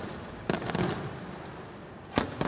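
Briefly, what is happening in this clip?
Fireworks display: sharp bangs of bursting shells in quick, irregular succession.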